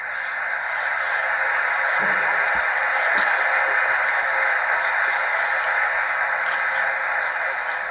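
Audience applause, a steady mass of clapping that builds over the first second or so and then holds. It is heard through a television speaker, so it sounds thin and narrow.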